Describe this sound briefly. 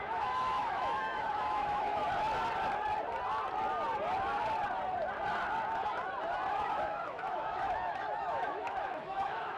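A large crowd, many voices calling out at once and overlapping, loud and continuous.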